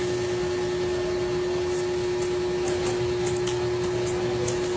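Room tone: a steady low hum, with a few faint clicks from about two seconds in.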